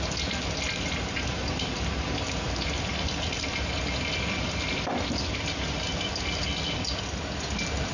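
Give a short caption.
Melted butter trickling through a fine metal strainer into a wok, the ghee being strained off from its milk solids, with small crackling ticks over a steady low hum.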